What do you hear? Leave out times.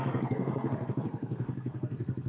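Rear-mounted diesel engine of a Mercedes-Benz 1526 bus idling close by, a steady rhythmic clatter.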